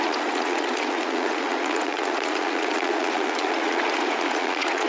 Greencastle Pier Rd, Kilkeel, Newry, UK - Kelp & Arctic Terns
Recorded with a stereo pair of DPA 4060s and a Sound Devices MixPre with the tide coming in over a bed of kelp.